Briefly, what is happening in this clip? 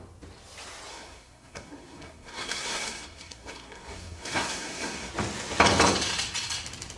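Kitchen handling sounds: a few knocks as a bowl and a cereal box are fetched and set down on a countertop.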